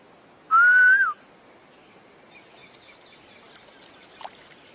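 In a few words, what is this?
water splashing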